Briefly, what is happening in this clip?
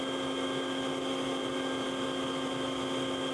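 Wet/dry shop vacuum run as a blower, its motor whining steadily over a rush of air as it blows dust and leaves out of a refrigerator's condenser coils.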